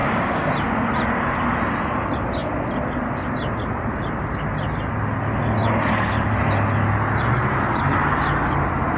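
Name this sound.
ambient noise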